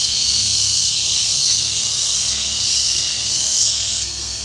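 Steady high-pitched chorus of insects, dropping slightly in level about four seconds in.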